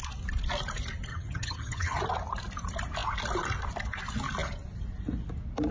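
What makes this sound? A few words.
water splashing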